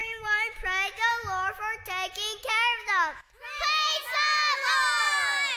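A group of young children singing in high voices: a phrase of short held notes, a brief break about three and a half seconds in, then a longer phrase that slides down in pitch at its end.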